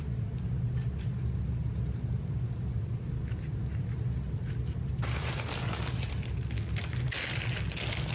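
A steady low rumble throughout. About four and a half seconds in, a clear plastic zip-top bag starts crinkling and rustling as it is handled, with one sharp crackle, the loudest moment, about two seconds later.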